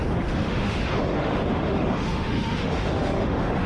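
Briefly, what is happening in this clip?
Heavy wind buffeting the microphone while riding an electric scooter.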